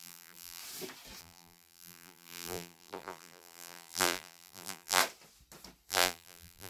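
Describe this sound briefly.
Long thin wooden rolling pins rolling out flatbread dough on round wooden boards: irregular rubbing and swishing, with scattered knocks of wood on wood.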